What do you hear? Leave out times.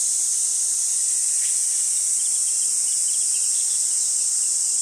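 Small birds chirping in bursts over a steady high hiss.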